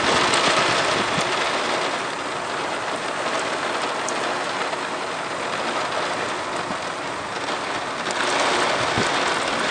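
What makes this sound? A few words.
rain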